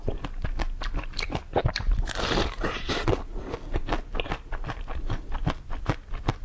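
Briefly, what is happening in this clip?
Close-miked eating: crunchy bites and chewing with dense crackly mouth clicks.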